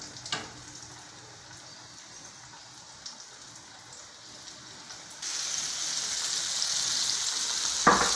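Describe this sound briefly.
Cornmeal-coated sardines frying in hot oil in a pan: a steady hiss and sizzle.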